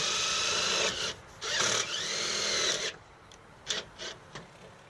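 Cordless drill driving screws through metal flashing into a wall. It runs for about a second and stops, then spins up again with a rising whine for about another second and a half and stops, followed by a couple of light clicks.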